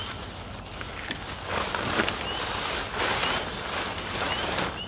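Nylon tent fabric rustling and swishing in repeated bursts as a dome tent is pulled down and collapsed.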